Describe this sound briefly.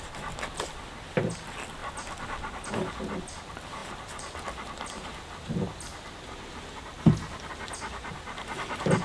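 A dog panting quickly and steadily, with a few soft low knocks as the pheasant carcass is handled on the truck bed.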